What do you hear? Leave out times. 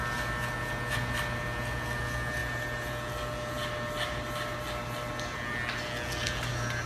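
Corded electric hair clippers running with a steady hum as they cut a man's hair.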